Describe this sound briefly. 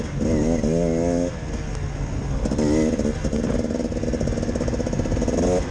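Enduro dirt bike engine revving up and down as the throttle is worked.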